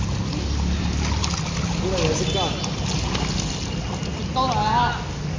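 Swimming-pool water moving as a swimmer pushes off from the wall into a face-down float, over a steady low rumble. Faint distant voices come in briefly about midway and again near the end.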